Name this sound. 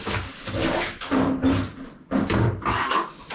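plastering trowel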